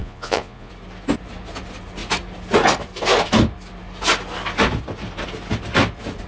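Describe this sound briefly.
A dozen or so irregular knocks and clatters of plastic tool cases and tools being set down on and slid onto wooden shelves.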